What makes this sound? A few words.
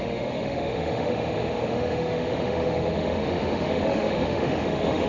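ATV engine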